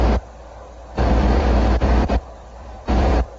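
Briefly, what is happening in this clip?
Steady background hiss with a low hum, room tone, that cuts out abruptly to dead silence over and over, about a dozen short gaps, as if gated or chopped.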